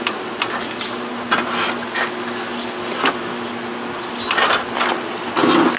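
Aluminium extension ladder and other gear knocking and rattling in scattered knocks while being handled, the loudest cluster about four and a half to five and a half seconds in as the ladder is shifted, over a steady low hum.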